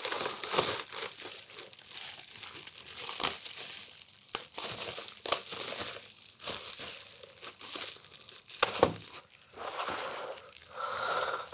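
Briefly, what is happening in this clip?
Plastic bubble wrap crinkling as a sheet is pulled up out of a tissue-style dispenser box and handled, with many sharp crackles.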